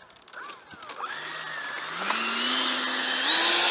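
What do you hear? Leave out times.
Electric ducted fan of an RC jet.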